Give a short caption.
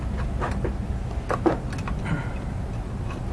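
Scattered small metallic clicks and taps of hand tools tightening the jam nut and set screws on a go-kart reverse cable fitting, over a steady low hum.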